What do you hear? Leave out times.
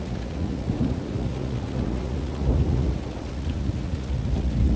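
Thunderstorm: long low rolling thunder over steady rain.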